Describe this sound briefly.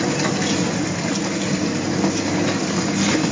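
On30 model freight train running along the track behind two model steam locomotives: a steady hum and rumble from the locomotives' motors and the wheels on the rails, with a few sharp clicks from the rail joints.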